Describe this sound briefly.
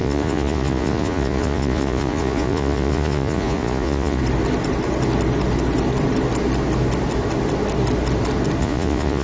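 Antique mechanical watch movements ticking in an even, rapid rhythm over a steady background hiss.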